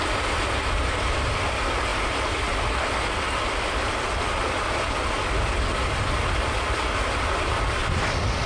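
Steady outdoor background noise with a low, uneven rumble and no distinct events.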